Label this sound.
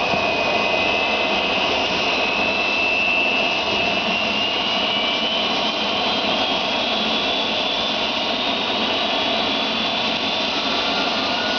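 jet engine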